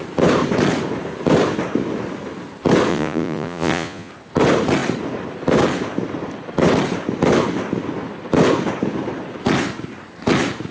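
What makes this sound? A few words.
fireworks cake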